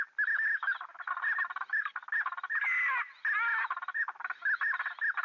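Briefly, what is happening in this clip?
Ducks calling.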